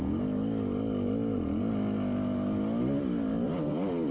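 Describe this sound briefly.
KTM 300 TPI two-stroke dirt bike engine revving up and down under load on a steep rocky climb, its pitch rising and falling with the throttle.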